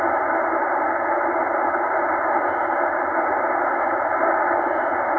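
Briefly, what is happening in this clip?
Shortwave band static hissing from a Tecsun H-501X portable receiver's speaker in upper-sideband mode as it is tuned slowly up through the 4 MHz band; the hiss is narrow and muffled, with nothing above a fairly low pitch.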